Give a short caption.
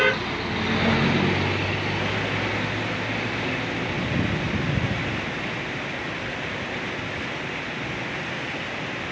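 Steady road traffic noise with vehicle engines passing.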